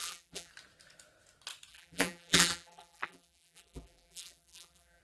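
Paper rustling and crinkling as hands press and fold a small patterned-paper envelope: a half-second rustle at the start, then a run of short crinkles and a soft tap on the craft mat.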